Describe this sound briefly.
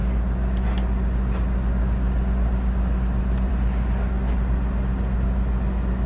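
Steady low mechanical hum, like a running engine or an air-conditioning unit, with a few faint clicks.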